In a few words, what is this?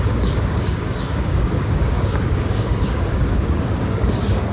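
bird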